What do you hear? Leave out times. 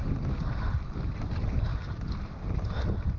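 Mountain bike riding fast down a gravel track: tyres rumbling over loose gravel and wind buffeting the camera microphone, with a few sharp knocks and rattles from the bike over bumps.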